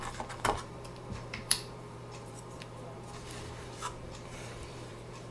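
A paper broth carton being handled and its plastic cap twisted open: a few sharp clicks and light rustling, over a low steady hum from the air fryer oven preheating.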